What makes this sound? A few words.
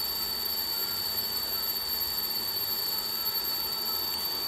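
hard drive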